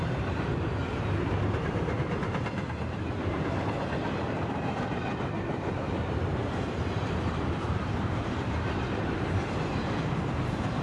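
Intermodal freight train of double-stack container well cars rolling past: a steady rumble of steel wheels on rail with a repeated clickety-clack of wheels crossing rail joints.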